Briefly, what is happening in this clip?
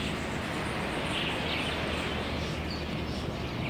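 Outdoor ambience.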